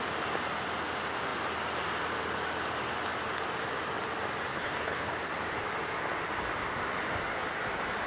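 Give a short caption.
TAF articulated forestry skidder's MAN 160 hp diesel engine running under load as it drags logs, growing gradually fainter as it pulls away.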